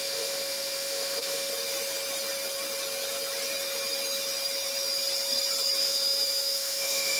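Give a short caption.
Dust extractor running steadily with a constant hum and hiss, over a scroll saw cutting tight curves in a wooden bracket.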